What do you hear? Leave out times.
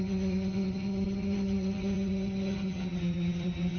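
TBS Discovery quadcopter's brushless motors and propellers, heard from on board in flight: a loud, steady buzz with a thin high whine above it, its pitch stepping up and down a few times as the throttle changes.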